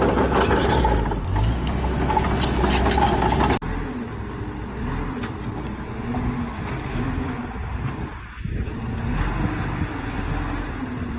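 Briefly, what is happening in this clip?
Komatsu D31PX crawler bulldozer's diesel engine running under load, with many sharp metallic clanks over a low rumble.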